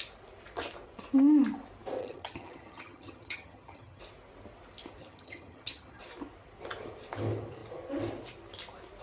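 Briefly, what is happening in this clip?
Close-up eating sounds: a person chewing and biting soft idli dipped in sambar, with many small wet mouth clicks and smacks.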